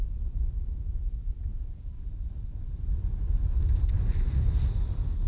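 Wind rushing over the microphone of a camera riding on a flying radio-controlled aircraft: a loud, deep, steady rumble that swells near the end. A faint high whine joins it about three seconds in.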